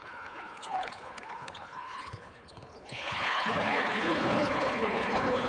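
Basketball game on a hardwood court: sneakers squeak and a ball bounces. About two and a half seconds in, the arena crowd breaks into loud cheering and shouting.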